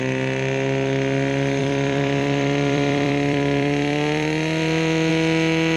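Portable fire pump's engine running hard under load, pushing water through the hoses to the targets. Its pitch climbs about three and a half seconds in, holds high, and starts to drop right at the end.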